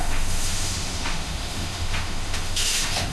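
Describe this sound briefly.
Chaklis deep-frying in hot oil in a kadhai: steady sizzling and bubbling.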